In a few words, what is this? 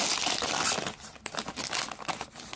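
trading cards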